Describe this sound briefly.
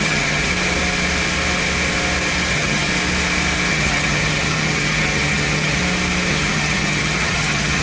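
Steady hum with a higher whine and a hiss underneath, unchanging throughout.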